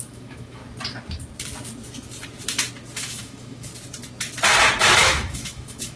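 Cast-iron skillet being handled on an electric coil burner: a few faint clicks, then two loud clattering scrapes about half a second apart near the end as the pan is set back down on the burner. A low steady hum sits underneath.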